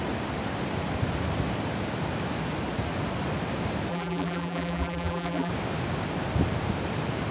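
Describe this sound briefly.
The Cascade de l'Éventail, a tall tiered waterfall on the Hérisson, pouring in heavy flow: a steady rush of falling water.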